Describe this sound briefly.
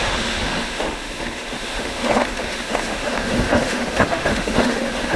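Mountain bike riding down a dirt forest trail: tyres rolling and crunching over soil and roots, with a constant clatter of small knocks from the chain and frame over bumps.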